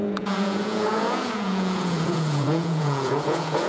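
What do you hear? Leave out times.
Rally cars driven hard on a stage, engines revving high and falling back over and over with gear changes and lifts.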